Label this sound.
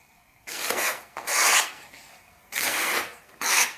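knife cutting paper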